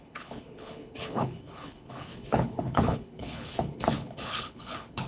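Wooden spoon scraping and stirring granulated sugar in an aluminium ring pan, in irregular gritty strokes. The sugar is melting towards caramel, and it is stirred so that the bottom layer does not burn.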